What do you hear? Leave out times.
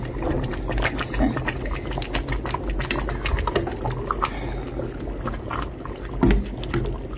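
Pot of egusi soup simmering.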